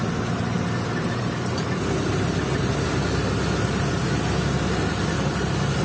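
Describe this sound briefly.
A truck engine running steadily as the truck drives, heard inside the cab as a low drone with road noise.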